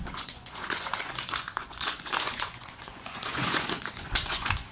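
A plastic bag of small marshmallows crinkling as hands handle it, in short irregular crackles.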